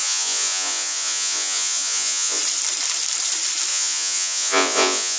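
Diced potatoes frying in mustard oil in a nonstick pan, a steady sizzle as they brown. A couple of short scrapes of a wooden spatula come near the end.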